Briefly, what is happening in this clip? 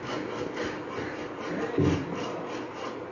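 Silicone brush rubbing oil over a stainless-steel wire grill rack, faint repeated scraping strokes.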